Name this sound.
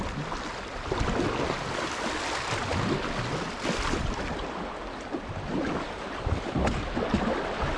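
river rapids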